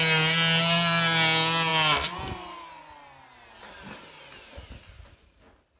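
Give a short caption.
Handheld electric planer making two long passes along a rough-sawn 2x4: each time the motor spins up with a rising whine, its pitch wavers and dips as the blades cut.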